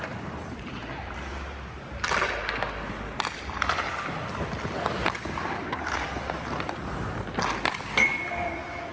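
Ice hockey shooting drill on a goaltender: sharp clacks of a stick on pucks and pucks hitting the goalie's pads, several times, with skate blades scraping the ice about two seconds in. About eight seconds in comes a short ringing clink, over a steady low hum.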